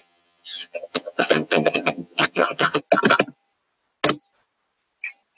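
Typing on a computer keyboard: a quick run of keystrokes lasting about two and a half seconds as a search word is typed in, then a single click about a second later.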